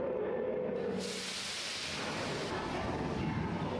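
Roller coaster train running through a dark show-building section, with a steady rumble. A loud hiss bursts in suddenly about a second in, lasts about a second and a half, then fades.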